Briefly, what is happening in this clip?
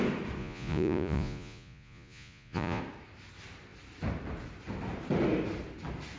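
Taekwondo sparring: irregular thuds of kicks landing on padded chest protectors and feet stamping on foam mats, a dozen or so sharp impacts spread unevenly, each with a short echo.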